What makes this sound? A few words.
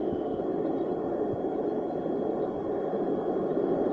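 freight train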